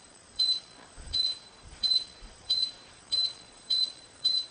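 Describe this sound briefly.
UV-C disinfection lamp's warning beeper counting down before the lamp switches on.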